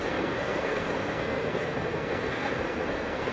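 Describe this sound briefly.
Freight train tank cars rolling past close by.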